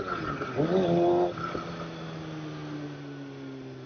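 Kawasaki Ninja ZX-6R's inline-four engine heard from the rider's mic. The revs drop, pick up briefly about a second in, then the engine runs quieter with its pitch slowly falling as the bike slows.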